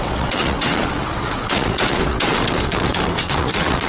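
Hammer blows driving nails into timber: a run of sharp knocks, a few spaced out at first, then coming faster from about halfway.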